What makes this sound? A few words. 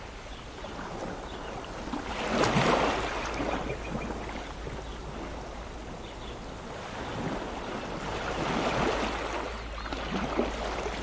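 ocean waves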